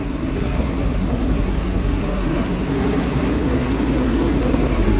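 A generator engine running steadily, getting louder over the first second and then holding an even note.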